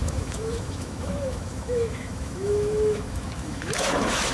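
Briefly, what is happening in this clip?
A child jumping into a swimming pool.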